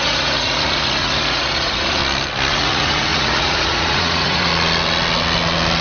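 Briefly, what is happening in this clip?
Vintage farm tractor engine running steadily.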